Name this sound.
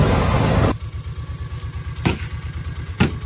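engine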